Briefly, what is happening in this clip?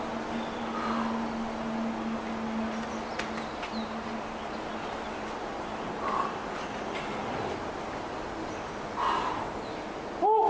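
Workout interval timer counting down.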